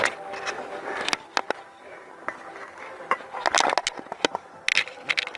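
A scatter of sharp, irregular clicks and snaps, a quick cluster of them about four seconds in.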